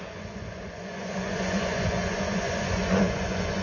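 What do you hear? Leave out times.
Narrow-gauge steam train with a steady low hum and hissing steam.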